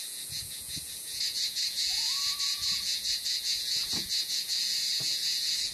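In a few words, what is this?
insect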